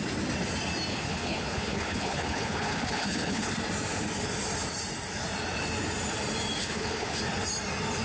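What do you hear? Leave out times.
Intermodal freight train's double-stack container cars and trailer flatcars rolling past: a steady wheel-on-rail rumble with scattered clicks as the trucks cross rail joints, and a brief high wheel squeal now and then.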